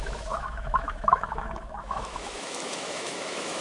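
River current heard underwater: a muffled gurgling rush with a heavy low rumble. About two and a half seconds in it gives way to the steady, even hiss of a river running over shallows.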